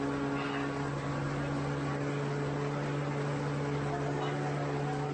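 Indoor bicycle trainer droning steadily under constant pedalling, an even-pitched mechanical hum that holds the same note.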